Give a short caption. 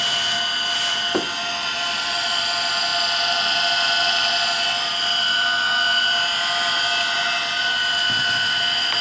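Sperry aircraft gyro rotor spinning at full speed, a steady high whine of several held tones; the gyro is up to speed and rigid.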